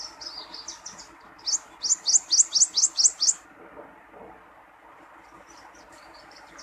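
Songbird singing: a short twittering phrase, then a quick run of about eight rising high notes, and a few faint notes near the end.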